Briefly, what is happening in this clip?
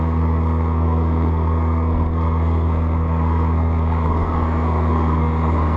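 Exhaust of an Alfa Romeo Brera S 2.2 JTS four-cylinder, heard right at the tailpipes through a stainless-steel cat-back system with the centre silencer removed and Prodrive rear boxes, on the move.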